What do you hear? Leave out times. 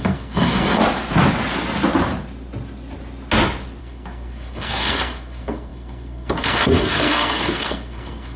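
Plastic litter box and scoop being handled: scattered knocks and clatters.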